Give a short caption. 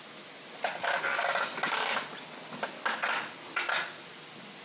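Typing on a computer keyboard.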